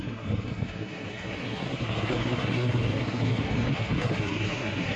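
Motorcycle engine running as it is ridden, with wind noise on the microphone.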